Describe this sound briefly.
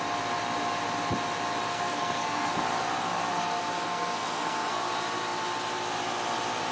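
2001 Carrier 5-ton straight-cool air conditioner's outdoor condensing unit running.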